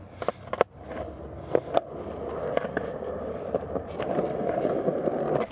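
Skateboard wheels rolling on concrete, the rolling noise growing louder as the board picks up speed, with scattered sharp clacks of the board. A cluster of loud clacks near the end is a kickflip being popped and landed.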